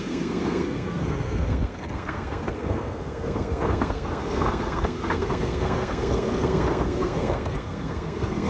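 Heavy wind buffeting the microphone on a moving motorcycle, with the engine running steadily underneath.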